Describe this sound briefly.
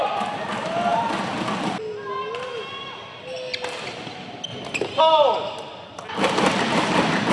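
Court shoes squeaking on a badminton court in short chirps that rise and fall, with a thud of players on the floor.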